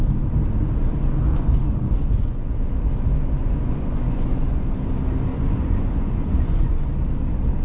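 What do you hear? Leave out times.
A car driving steadily at road speed, heard from inside the cabin: an even, low rumble of tyres on asphalt and engine hum with no sharp events.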